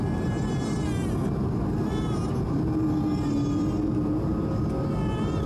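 Cabin noise inside an Airbus A220: the steady rumble of its Pratt & Whitney PW1500G geared turbofans and airflow, with faint passenger voices in the background. A thin steady whine comes in about halfway.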